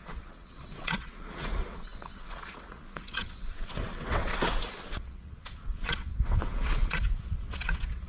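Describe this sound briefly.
A steady chirring of crickets with scattered sharp clicks and snaps of brush being trimmed by hand.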